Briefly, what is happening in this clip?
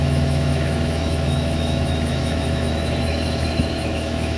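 Twin-engine Cessna 421's piston engines droning as it flies away, the sound fading steadily.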